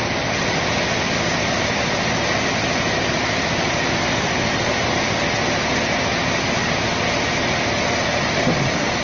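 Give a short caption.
Large log band sawmill running steadily without cutting: a constant machine hum and hiss.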